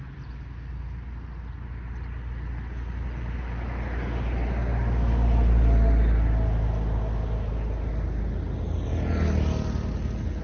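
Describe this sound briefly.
Road traffic.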